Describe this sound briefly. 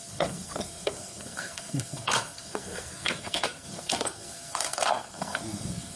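Irregular metallic clinks, taps and knocks of hand tools: open-end spanners and needle-nose pliers being picked up, knocked together and worked against a toy-car wheel's hub and axle nut.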